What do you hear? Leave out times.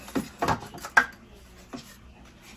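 A cover being handled and worked into place on a refrigerator's ice maker: a handful of irregular light clicks and knocks.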